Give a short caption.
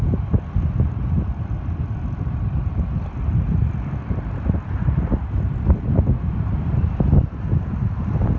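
Traffic and wind noise from riding through city traffic: a constant rough rumble of engine and wind buffeting the microphone.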